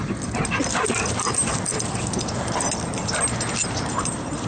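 Dogs at play giving several short whines and yips, clustered about a second in and again near the end, over scuffling and rustling.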